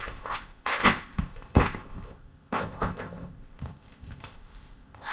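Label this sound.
shrink wrap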